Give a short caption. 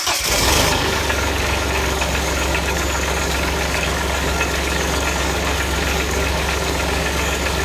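Ferris lawn mower engine started from cold.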